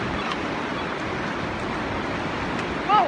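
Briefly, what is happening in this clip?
Steady rush of fast river water tumbling through rapids.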